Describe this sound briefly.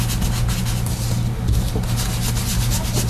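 Ink sponge rubbed and dabbed over a paper shipping tag, sponging on distress ink: a soft, scratchy rubbing broken by a few light taps.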